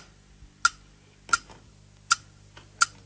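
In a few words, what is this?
clock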